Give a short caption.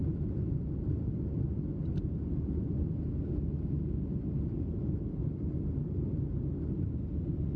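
Steady low roar of engine and airflow noise inside the passenger cabin of a Boeing 737-700 in flight, heard from a window seat by the wing. A couple of faint clicks can be heard in the cabin.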